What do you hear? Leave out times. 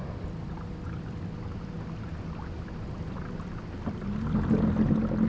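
Motor kayak moving across calm water: a steady wash of water along the hull, with a few light clicks.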